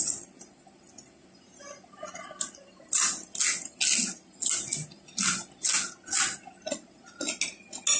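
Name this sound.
chewing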